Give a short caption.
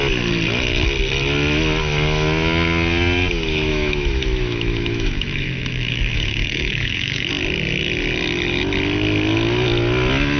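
A mini dirt bike's engine, heard from on the bike, revving hard and repeatedly climbing and dropping in pitch as the rider accelerates and backs off around the track.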